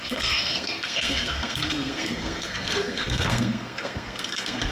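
Toy car pushed by hand across a tabletop and over a carved decorative piece: a run of small clicks and rattles from its wheels and body, with a louder knock a little past three seconds in.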